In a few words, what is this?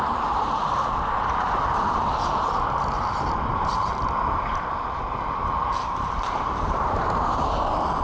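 wind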